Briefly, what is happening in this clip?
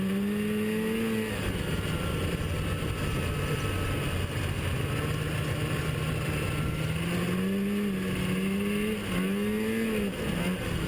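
Arctic Cat 440 Panther snowmobile's two-stroke engine running under way, its pitch rising and falling as the throttle is worked.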